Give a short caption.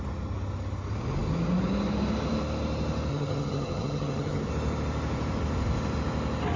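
McNeilus split-body rear-loader garbage truck running with its engine raised while the packer compacts heavy trash, with several sharp knocks and bangs from items going into the hopper.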